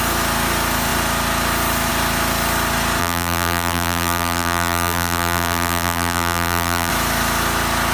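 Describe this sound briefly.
Pressure washer running steadily, a motor drone under the hiss of the wand's jet spraying onto deck boards.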